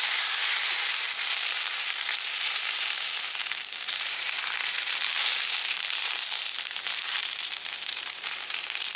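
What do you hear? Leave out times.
Birria crunchwrap frying in orange oil in a ceramic nonstick skillet.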